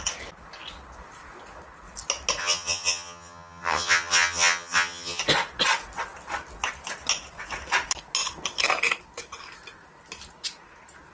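Steel knife and fork clinking and scraping on a ceramic plate while cutting French toast, in several quick runs of taps and scrapes.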